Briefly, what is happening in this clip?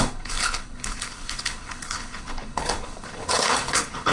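Hockey card blaster boxes and foil card packs being torn open by hand: bursts of cardboard and wrapper tearing and crinkling, with small clicks and rustles as cards are handled between them.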